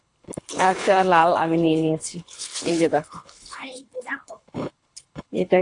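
Voices talking, with plastic wrapping crinkling as a garment is unpacked and unfolded.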